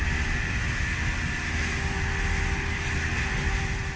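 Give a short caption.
Outboard-powered boat under way at speed: a Mercury EFI outboard drones steadily beneath a loud, even rush of wind and spray from the hull cutting through the water.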